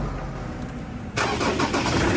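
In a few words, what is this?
diesel engine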